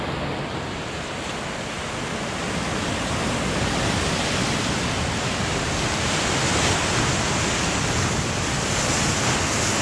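Ocean surf breaking and washing over rocks, a continuous rushing that swells about a third of the way in, with a wave crashing close by near the end.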